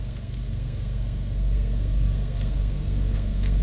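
A steady low hum or rumble that swells a little in the middle, with a few faint ticks.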